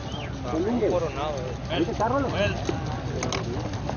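Horses' hooves on a dirt track as two racehorses walk past, under faint background voices of people talking.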